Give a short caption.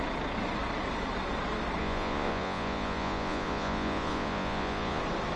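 Steady city traffic noise, an even wash of road noise with no single vehicle standing out.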